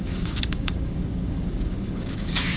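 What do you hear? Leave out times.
A picture-book page being turned by hand.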